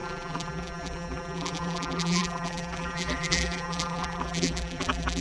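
Rally car engine running at idle, a steady low drone whose pitch wavers a little.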